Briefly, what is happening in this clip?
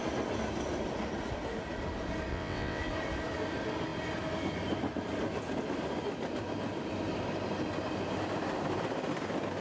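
Freight cars of a long mixed freight train rolling past close by at about 39 mph: tank cars, hoppers and boxcars. A steady rumble and clatter of steel wheels on the rails, with thin steady high tones running through it.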